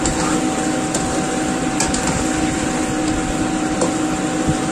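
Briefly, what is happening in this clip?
Chicken wings simmering in a bubbling Coca-Cola sauce in a nonstick wok, under a steady whirring hum from a kitchen appliance, with a few light clicks of a spatula against the pan.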